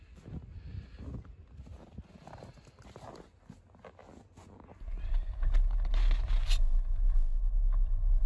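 Footsteps in deep drifted snow, a step every half second or so. About five seconds in, a loud, steady low rumble of wind buffeting the microphone takes over.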